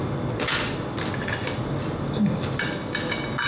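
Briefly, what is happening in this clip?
Fingers picking at crisp dried fish and rice on a ceramic plate: scattered short crackles of the brittle fish breaking and light clicks against the plate, with quiet chewing.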